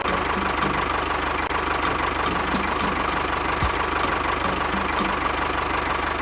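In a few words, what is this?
tractor engine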